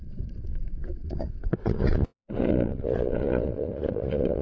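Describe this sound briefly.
Underwater sound as picked up by a camera in its waterproof housing: water rushing and rumbling with scattered small clicks and knocks.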